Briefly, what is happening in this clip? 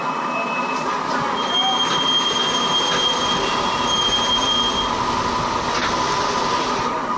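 Stainless-steel passenger carriages of the Great Southern train rolling slowly past on the rails, with steady running noise.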